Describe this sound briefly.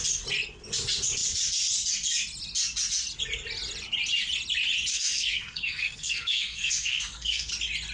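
Budgerigars chattering and chirping.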